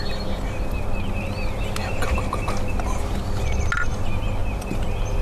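Wild turkey gobbling.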